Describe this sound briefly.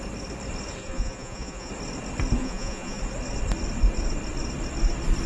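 Crickets chirping steadily, a high pulsing trill over a low background rumble.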